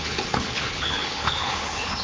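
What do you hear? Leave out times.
Scattered small clicks and taps from a hand screwdriver driving self-tapping screws into the plastic cover of a Range Rover Evoque front door lock, with short bird chirps behind.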